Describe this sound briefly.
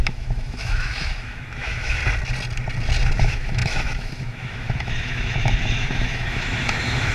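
Skis hissing and scraping over groomed snow during a downhill run, with wind rushing over the microphone and a few scattered knocks.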